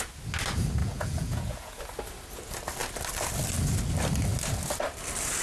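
Shrink wrap being slit and torn off a sealed trading-card hobby box: quiet plastic crinkling and tearing in short bursts, with a sharp click about four and a half seconds in and a longer rip near the end.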